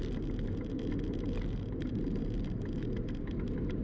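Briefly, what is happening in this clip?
Wind rushing over the microphone of an action camera on a moving bicycle: a loud, steady low rumble, with faint scattered rattling clicks over it.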